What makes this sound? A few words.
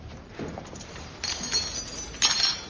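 spoons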